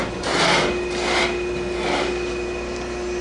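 A removed machine cover panel being handled and set down off to the side: two sharp knocks, then three swells of scraping as it rubs along a surface. A steady hum runs underneath.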